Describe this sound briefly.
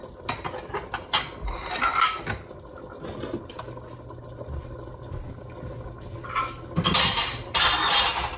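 Ceramic plates and small bowls clinking as they are stacked and lifted from a counter, with a metal utensil knocking among them. The clinks come in a handful of separate clusters.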